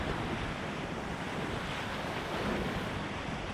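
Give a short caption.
Whitewater rapids rushing and splashing around a kayak as it paddles through, heard close up on an action camera, with wind buffeting the microphone.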